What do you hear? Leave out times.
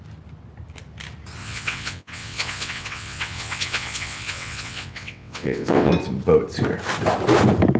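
Aerosol spray-paint cans hissing in spurts.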